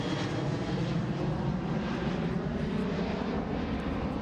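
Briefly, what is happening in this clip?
A loud, steady engine drone made of several evenly spaced low tones, holding its pitch without rising or falling.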